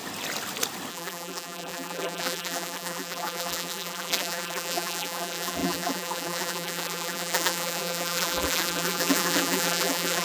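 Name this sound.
stream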